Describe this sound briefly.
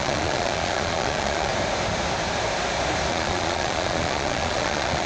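Suburban electric train running at speed, heard from inside the carriage: a steady, unbroken running noise.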